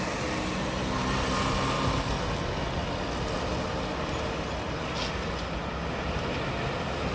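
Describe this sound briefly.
Street traffic with trolleybuses running: first the noise of a passing articulated trolleybus, with several knocks and clanks. After a sudden drop in level, quieter steady road traffic follows.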